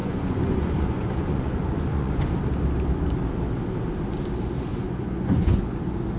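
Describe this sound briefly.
BMW car driving, heard from inside the cabin: a steady low rumble of engine and tyre noise.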